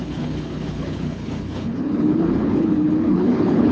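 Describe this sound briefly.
Garbage truck engine running, heard from inside the cab.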